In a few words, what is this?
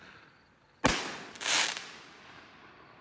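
fireworks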